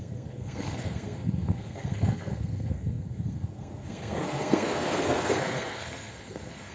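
Small sea waves washing onto a pebble beach; one wave swells up and breaks about halfway through, then fades away.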